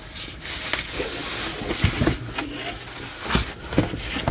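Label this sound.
packaging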